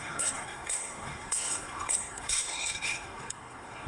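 Raw peanuts being stirred in a steel bowl for dry-roasting, clinking against the metal at an irregular rate of several clinks a second, each with a short metallic ring. The clinks die away in the last half second.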